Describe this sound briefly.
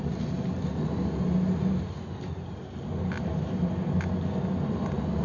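A PAZ 320405-04 city bus's diesel engine, heard from inside the cabin.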